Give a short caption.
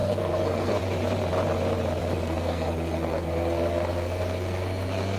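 Mini super stock race car's engine heard from inside the cockpit.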